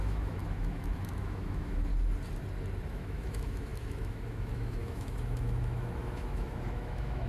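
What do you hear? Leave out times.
Metal kebab skewers clinking now and then as they are handled on a charcoal grill and set on a metal tray: a few sharp clicks.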